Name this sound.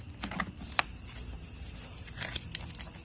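ratchet wrench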